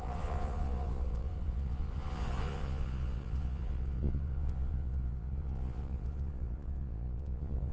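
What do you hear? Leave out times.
Steady low rumble of a car's engine and tyres, heard from inside the cabin while driving on a highway.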